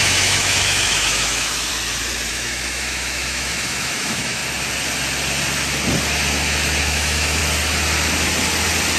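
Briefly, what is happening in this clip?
Grain vac hose sucking soybeans out of a grain bin: a steady rushing hiss of air and grain through the hose.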